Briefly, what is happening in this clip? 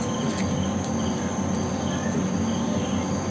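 Steady background hiss and hum under a faint, evenly repeating high chirping like an insect's. A few faint clicks come from scissors cutting thick paper.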